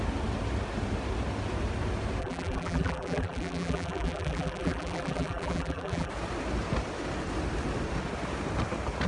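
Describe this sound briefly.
Loud, steady rush of wind and engine noise inside the hold of a transport aircraft flying with its rear cargo ramp open, the airflow buffeting the microphone.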